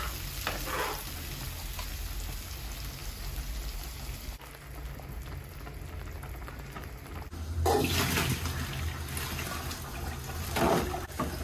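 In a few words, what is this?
frying pan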